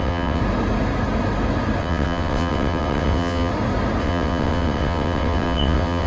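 Steady hum of the climate-control fan blowing and the running vehicle, heard inside the cabin of a 2019 Toyota RAV4, with a faint short beep about five and a half seconds in.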